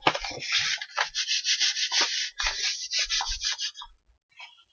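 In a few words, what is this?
paper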